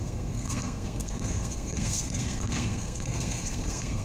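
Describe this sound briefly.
Basketball bouncing on a concrete court: a run of irregular sharp thuds as the ball is dribbled.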